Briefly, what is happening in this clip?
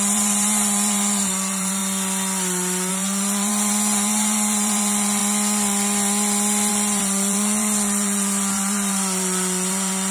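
Chainsaw running at high revs, cutting into a fatwood stump, its pitch sagging a little now and then as it bogs under load.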